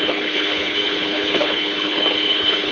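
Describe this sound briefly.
Electric hand mixer whipping egg whites with sugar in a bowl, its motor whining steadily at high speed.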